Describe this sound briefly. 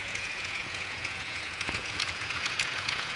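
HO scale model trains running on a layout: a steady rolling rush of small wheels on metal rails, with scattered light clicks at the track joints.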